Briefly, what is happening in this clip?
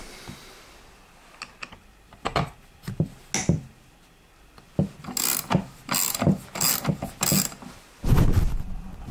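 Metal clinks and knocks from hand tools on engine parts.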